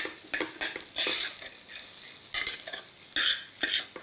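A spatula stirring sprouted moth beans in a pressure cooker with hot oil: irregular scraping strokes against the pan, a few each second, over a light sizzle.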